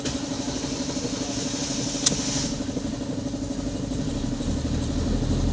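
Ford Fiesta 1.5-litre four-cylinder engine turning over on the starter with an even rhythm, one sharp click partway through, then catching near the end and running with a low rumble. This is the first start after a new timing belt, drive belt and tensioner.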